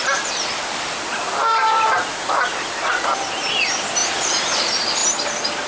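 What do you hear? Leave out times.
Waterfowl calling.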